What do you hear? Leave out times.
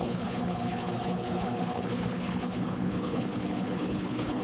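Wellcraft 2900 cruiser's engine running steadily at cruising speed under way, a droning hum over a constant rush of wind and water.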